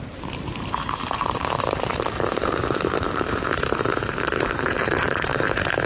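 Liquid being poured into a metal cup, a steady splashing pour whose pitch rises slowly as the cup fills.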